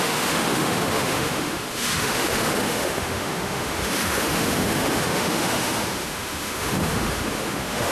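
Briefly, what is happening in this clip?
Sea waves washing ashore.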